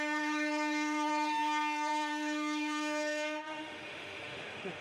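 Indian Railways locomotive's horn sounding one long steady note for about four seconds, cutting off near the end, over the train's running noise.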